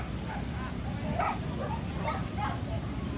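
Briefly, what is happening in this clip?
Dogs barking and yipping in short, scattered calls over a murmur of crowd chatter.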